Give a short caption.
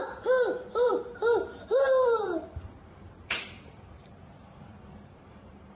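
A child laughing in a run of about six high, rising-and-falling ha's.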